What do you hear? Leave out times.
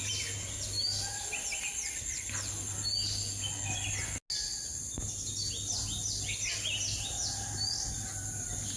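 Countryside ambience.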